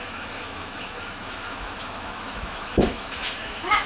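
Stirring in a glass measuring cup with a silicone spatula: mostly quiet, with one loud dull thump about three seconds in and a brief rising squeak near the end.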